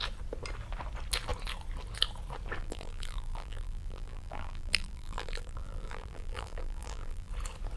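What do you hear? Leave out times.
Close-miked eating of stir-fried rice vermicelli with fried tofu: a steady run of chewing, wet mouth clicks and smacks.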